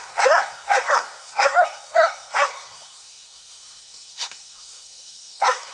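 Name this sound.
dog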